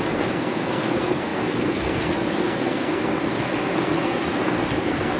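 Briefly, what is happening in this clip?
Heavy thunderstorm downpour: a steady, even roar of pouring rain.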